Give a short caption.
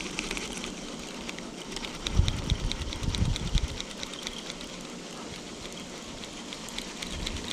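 Baitcasting reel being cranked steadily, its gears giving a fast, even ticking as line is wound in on a hooked fish.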